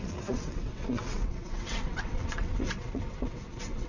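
Felt-tip marker writing on a whiteboard: a string of short, irregular scratchy strokes and light taps as a word is written, underlined and a closing mark drawn.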